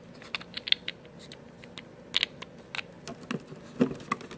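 Light plastic clicks, taps and small scrapes as a Blink Outdoor camera is handled and pushed into its plastic floodlight mount; an irregular scatter of small knocks, a few sharper ones midway.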